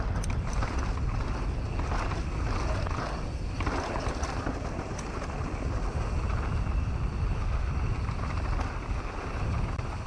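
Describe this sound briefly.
Mountain bike descending a rocky trail, heard from a camera riding along: a steady rush of wind on the microphone over tyres rolling on rock and dirt, broken by scattered knocks and rattles as the bike hits bumps.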